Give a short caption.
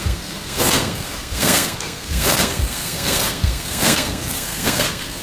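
Rhythmic handling noise.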